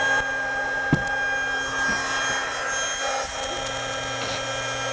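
Red handheld vacuum cleaner's small electric motor running with a steady whine, with a short knock about a second in.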